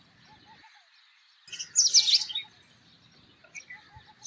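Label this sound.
songbird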